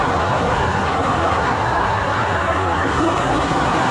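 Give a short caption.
Interstate highway traffic: a steady rush of tyre and road noise from many passing vehicles, with the low engine hum of individual vehicles rising and fading now and then.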